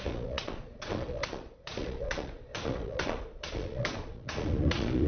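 Jump rope striking a hardwood floor in a steady rhythm, about three sharp slaps a second, with the skipper's footfalls in high-knee skipping. A low steady hum comes in near the end.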